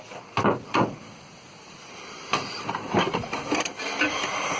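Handling noise from an Apple Lisa's case and card cage: sharp knocks about half a second and a second in, then faint rustling with a few soft clicks, and a louder knock at the very end.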